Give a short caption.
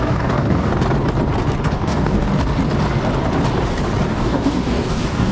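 Wooden roller coaster train running at speed over wooden track: a loud, steady rumble of the wheels.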